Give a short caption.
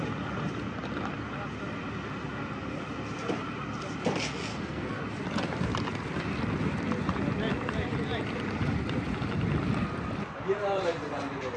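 Outdoor ambience: wind on the microphone with indistinct voices in the background and a few sharp clicks.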